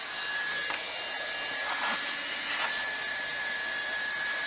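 Hand-held hot-air plastic welder blowing steadily, with a constant high whine over the rush of air, as its nozzle heats the edge of an HDPE liner patch for welding.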